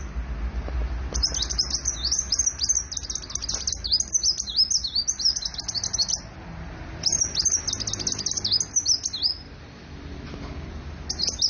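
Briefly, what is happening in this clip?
A caged sunbird of the kind kept as 'kolibri raja' singing in full voice.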